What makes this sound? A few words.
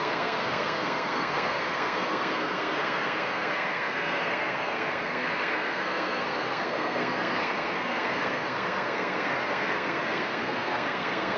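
jet engine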